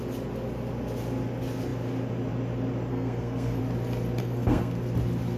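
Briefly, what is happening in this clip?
Steady low hum of commercial kitchen equipment such as a ventilation fan or refrigeration.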